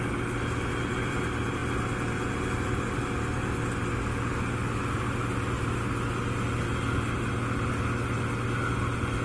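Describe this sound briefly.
Massey Ferguson 850 combine running steadily under load as it harvests corn: a constant engine hum with the rush of the working machinery, unchanging throughout.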